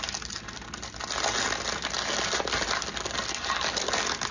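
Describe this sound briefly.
Thin plastic bags of crystal diamond-painting drills crinkling and rustling as they are handled, with small crackles and clicks throughout.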